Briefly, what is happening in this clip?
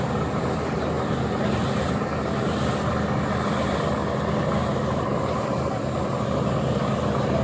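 Boat engine running steadily with a low droning hum, under the rush of water and wind while under way on the river.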